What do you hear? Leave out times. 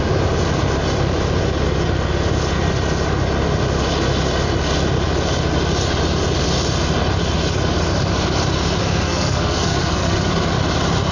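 Vohl VL-350 loader-mounted snow blower running steadily under load, its 350 hp John Deere diesel engine and impeller throwing snow in a continuous drone.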